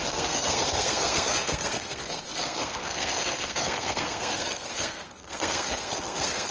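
Zip-lock plastic bag shaken hard, the plastic crinkling and the crushed tortilla chips and fish chunks inside rattling. There is a brief pause just before five and a half seconds in.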